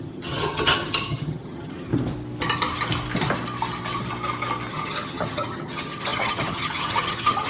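Wire whisk beating a liquid marinade in a baking dish, a fast steady clatter of the wires against the dish that starts about two and a half seconds in. A few brief utensil clinks come about half a second in.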